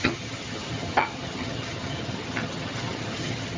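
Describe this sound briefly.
A spatula stirring and scraping fried onion paste and yogurt-based masala in a hot pan, with quick clicks against the pan over a steady sizzle.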